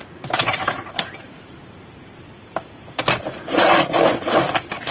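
Cardstock being slid and positioned on a plastic sliding paper trimmer: paper rubbing and rustling against the trimmer, with a few light clicks and taps. There is a short quiet pause in the middle, then a louder spell of scraping and rustling near the end.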